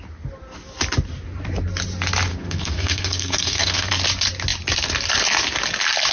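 Foil wrapper of a 2022 Bowman 1st Edition baseball card pack being torn open and crinkled by hand. It starts about half a second in and grows louder toward the end.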